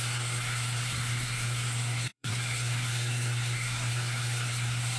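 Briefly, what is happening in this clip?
Boiled pork strips sizzling steadily in a pot as the last of their cooking water boils off, just before oil goes in to sauté them.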